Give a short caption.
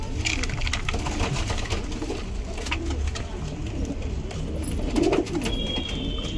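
Punjabi pigeons cooing: low, throaty warbling coos in several bouts.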